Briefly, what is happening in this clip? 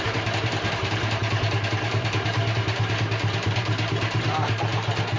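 Hand-cranked two-frame honey extractor spinning: the crank's gear drive and the frame basket whirring inside the metal drum as a steady low hum with a fast flutter, flinging honey out of the uncapped frames.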